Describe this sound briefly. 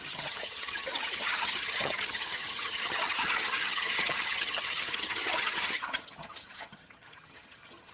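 Tap water pouring into a metal basin while eggplants are washed by hand in it, with splashing and small knocks of the vegetables.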